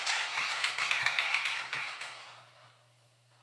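A congregation applauding, the clapping fading and stopping a little under two and a half seconds in.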